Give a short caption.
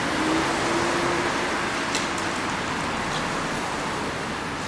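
Steady motor-vehicle engine noise.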